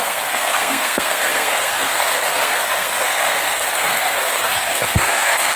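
Steady rain falling, an even hiss, with two faint taps about a second in and near the end.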